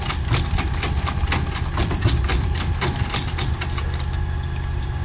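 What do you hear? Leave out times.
An engine running steadily at idle.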